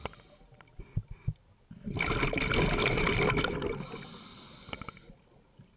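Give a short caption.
Scuba diver breathing through a regulator underwater, heard from a camera in the diver's own mask.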